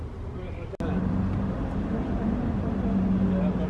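A vehicle engine idling: a steady low hum that starts abruptly about a second in, with faint voices under it.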